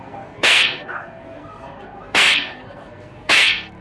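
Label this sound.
slap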